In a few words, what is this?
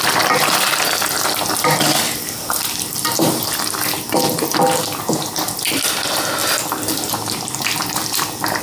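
stirring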